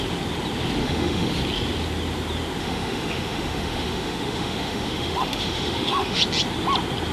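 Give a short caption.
Wild birds calling over a steady outdoor background hiss.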